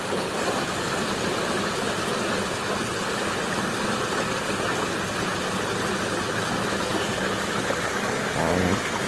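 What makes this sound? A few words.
background noise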